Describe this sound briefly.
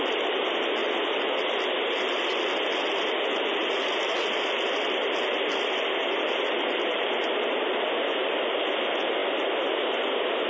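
Steady, even hiss of static noise on a wildlife nest camera's audio feed, unchanging throughout.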